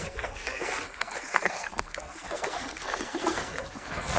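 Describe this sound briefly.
Wading through shallow floodwater on a grassy path: a steady run of sloshing and splashing steps, from the person walking and the dog wading alongside.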